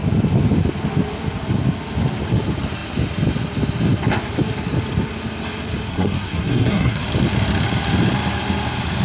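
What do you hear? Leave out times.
Diesel engines of a Volvo EW130 wheeled excavator and nearby tractors running steadily while earth is dug and loaded.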